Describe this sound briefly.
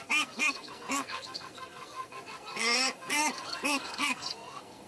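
Mother goose giving short honking calls in clusters.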